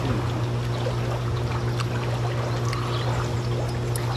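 Whole squid bubbling at a steady boil in a pan of water and olive oil on a portable gas burner. Under it runs a steady low hum, with a few faint clicks.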